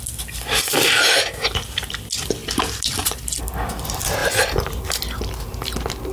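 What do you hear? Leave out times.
Close-miked biting and crunching of a black waffle cone of sorbet topped with hard candy sprinkles.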